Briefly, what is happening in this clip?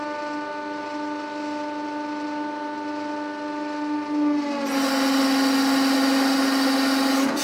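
Hydraulic press pump running with a steady hum as the ram lowers onto a Play-Doh figure.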